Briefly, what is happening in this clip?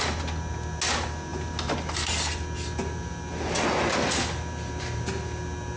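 Plastic storage bin being handled on a metal shelf.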